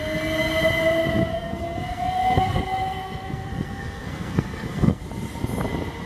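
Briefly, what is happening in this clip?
Class 377 Electrostar electric multiple unit pulling out and accelerating past the platform: its traction motors whine, rising steadily in pitch as it gathers speed. Under the whine is a heavy rumble of wheels on rail with scattered sharp knocks from the track.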